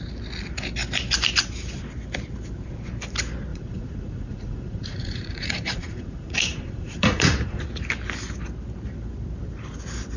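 Scissors snipping a velvet ribbon to trim its frayed end: a few quiet, separate cuts, a cluster of them about a second in and the sharpest around seven seconds in, with light handling rustle between.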